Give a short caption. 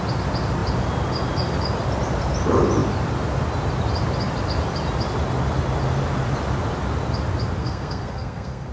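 Outdoor zoo ambience.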